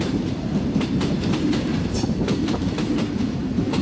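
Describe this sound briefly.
Long freight train of covered box wagons rolling past close by: a steady loud rumble of steel wheels on rail, with frequent sharp clicks throughout.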